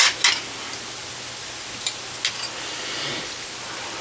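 Small sharp clicks from a hair clip being worked while hair is sectioned up: two quick loud clicks right at the start, then two fainter ones about two seconds in.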